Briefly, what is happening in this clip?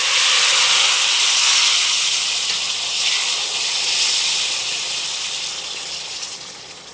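Hot water poured into a steel pan of semolina roasted in ghee, setting off a loud sizzling, steaming hiss.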